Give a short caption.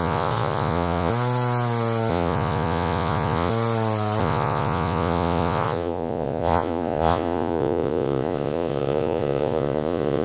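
Supmix chainsaw with a 48 mm big-bore cylinder kit (about 61.5 cc) running at full throttle while cutting through a log, its pitch wavering as the load changes.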